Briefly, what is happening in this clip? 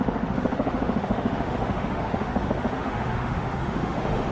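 Continuous vehicle noise: a steady rumble with a rapid pulsing beat.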